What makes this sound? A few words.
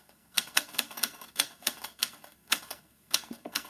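typewriter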